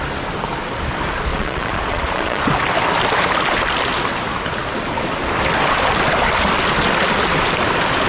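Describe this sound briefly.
Water running and splashing over rocks in a small rocky stream, a steady rush.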